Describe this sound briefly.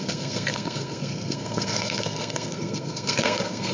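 Soft grey charcoal block crumbled by hand over a plastic tub of water: irregular gritty crunching with a few sharper cracks as pieces break off, and crumbs and powder falling into the water.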